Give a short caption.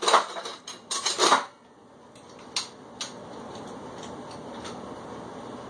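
Metal plate-loaded dumbbells clanking as they are set down.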